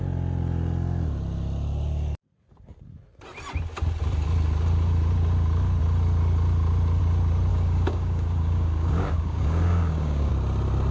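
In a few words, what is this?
motorcycle engine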